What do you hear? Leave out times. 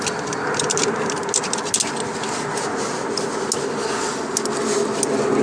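Metal carabiners and climbing hardware clinking irregularly as gear is handled at an ice belay.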